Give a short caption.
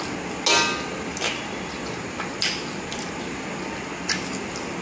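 Eating rice by hand from a metal plate.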